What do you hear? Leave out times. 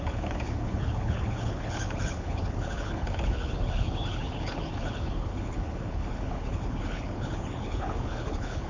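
Brown thrasher fledglings begging with repeated short, scratchy calls while being fed, over a steady low background rumble.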